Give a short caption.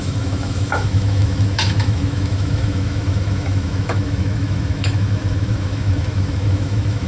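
Chopped onion, capsicum and carrot sizzling as they are stir-fried in a non-stick pan, with a spatula pushing them around and a few sharp taps of the spatula against the pan. A steady low hum runs underneath.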